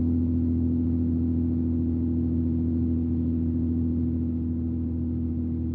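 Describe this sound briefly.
Car engine and tyre drone heard inside the cabin while cruising at a steady highway speed.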